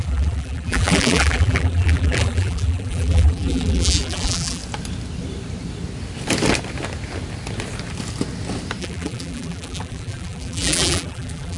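Hands working potting soil around a plant in a large pot: scattered rustling and crunching in a few short bursts, with quieter gaps between.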